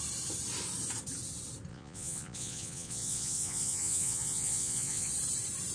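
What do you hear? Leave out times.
Water trickling and splashing steadily in a small tabletop fountain, dipping briefly a few times.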